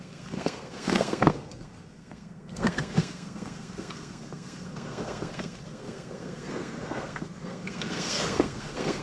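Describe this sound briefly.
A large olive flounder thrashing at the water's surface while being worked into a landing net.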